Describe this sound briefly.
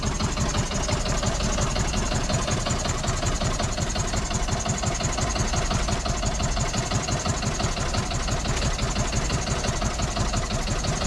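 Outrigger boat's engine running steadily while under way, an even, unbroken drone.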